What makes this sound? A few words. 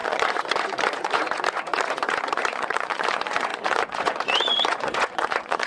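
applause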